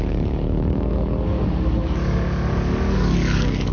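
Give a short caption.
Motorcycle engines running at road speed, the engine note rising and falling with the throttle.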